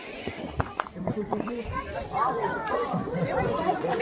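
Indistinct chatter of several people talking, with a few sharp clicks in the first second and a half.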